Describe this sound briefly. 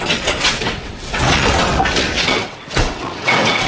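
Doors and metal fittings clattering and knocking.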